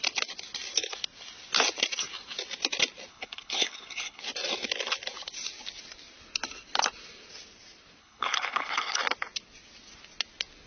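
Metal tool scraping and prying in wet, gritty soil and stones, with crunching, scattered sharp clicks and a longer scrape about eight and a half seconds in.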